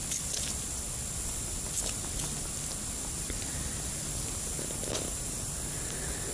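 Low steady hiss with a few short, sharp clicks, the sharpest a little over halfway through, from hands jigging a small winter ice-fishing rod over a hole in the ice.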